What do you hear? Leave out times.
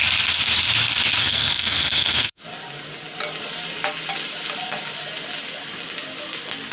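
Chopped onion frying in hot mustard oil with panch phoron and dried red chilies in a kadai: a loud sizzle as the onion goes in, slowly settling. After a sudden break it goes on as a quieter sizzle with scattered crackles.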